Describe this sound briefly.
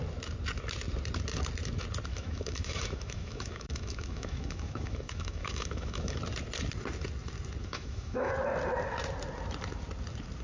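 Irregular crackles and rustling at a low level.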